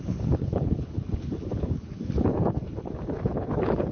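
Gusty wind buffeting the microphone, rising and falling unevenly.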